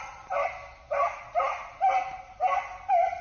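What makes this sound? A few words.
dog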